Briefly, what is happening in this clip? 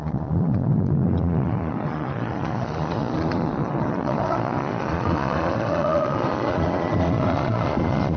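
Electric dirt bike's motor whining, rising and falling in pitch as the bike speeds up and slows, with tyre noise.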